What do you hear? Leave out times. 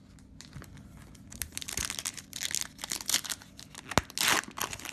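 Plastic trading-card pack wrapper being handled, torn open and crinkled. A few light clicks come first.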